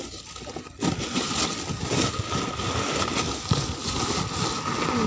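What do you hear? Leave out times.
Black plastic bubble wrap rustling and crinkling as it is pulled off and handled, with many small crackles throughout.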